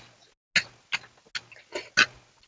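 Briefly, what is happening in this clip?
Close-up eating sounds.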